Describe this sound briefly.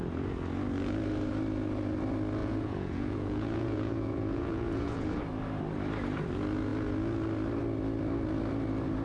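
A vehicle engine running at steady revs, a constant hum whose pitch wobbles only slightly.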